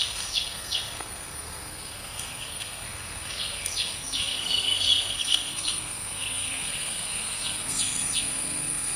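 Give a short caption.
Forest ambience: a steady high-pitched insect drone.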